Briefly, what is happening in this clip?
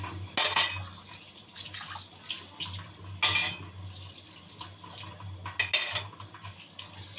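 Washing dishes at a kitchen sink: the tap runs steadily while stainless steel plates, bowls and ceramic mugs clatter.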